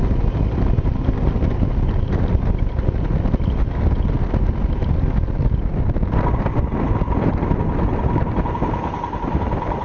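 Royal Enfield Himalayan's 411 cc single-cylinder engine running while riding, under a heavy low rush of wind on the microphone. A steady high tone joins about five and a half seconds in, and the sound eases a little near the end as the bike slows.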